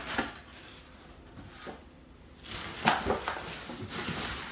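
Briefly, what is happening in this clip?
Cardboard box, foam packing and a plastic bag being handled as an air fryer is unpacked and lifted out: scattered rustling, crinkling and short knocks.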